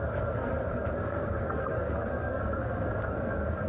Exploración con hidrófonos del torrente y la cascada.